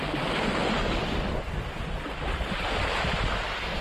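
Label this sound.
waves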